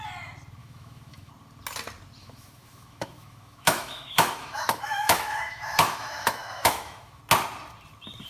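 Hammer blows on a stripped-down Stihl 660 chainsaw crankcase, about ten sharp strikes, the hardest and quickest of them between about three and a half and seven and a half seconds in, driving parts home before the screws are tightened. A steady low hum runs beneath.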